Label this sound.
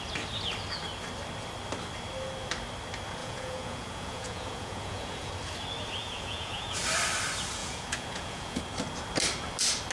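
outdoor ambience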